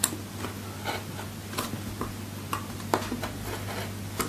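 Craft knife blade cutting through extra thick card on a cutting mat, a second pass along the outline: faint, irregular scratches and small ticks.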